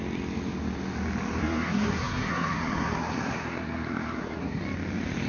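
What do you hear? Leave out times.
Several quarter midget race cars' small single-cylinder engines running at speed around a dirt oval.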